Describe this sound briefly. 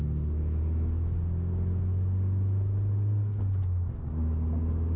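Honda Civic Si's turbocharged 1.5-litre four-cylinder, breathing through an aftermarket cat-back exhaust and catted downpipe, heard from inside the cabin while pulling gently at low revs.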